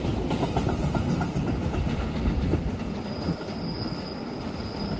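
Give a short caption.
Wagons of an SCT intermodal freight train rolling past on steel rails.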